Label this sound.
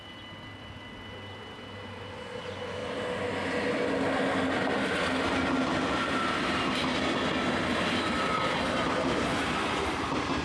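train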